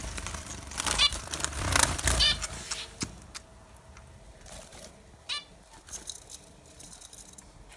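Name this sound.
bird wings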